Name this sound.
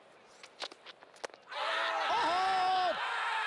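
appeal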